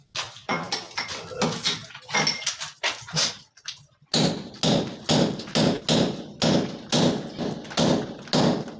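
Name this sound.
hammer and chisel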